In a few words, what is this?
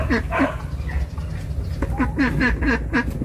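duck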